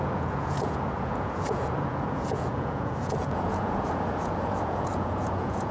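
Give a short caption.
Chef's knife slicing jalapeño, lime and ginger on a wooden cutting board.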